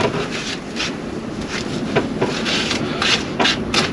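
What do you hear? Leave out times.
Dust being rubbed by hand off a mesh RV air-conditioner filter: quick, uneven scratchy strokes.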